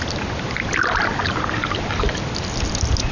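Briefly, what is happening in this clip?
Canoe paddle strokes in lake water.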